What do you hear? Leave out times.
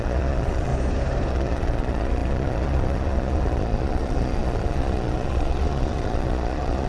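Robinson R44 helicopter running on the ground at a steady idle, its six-cylinder piston engine and turning rotors making an even drone with a low hum.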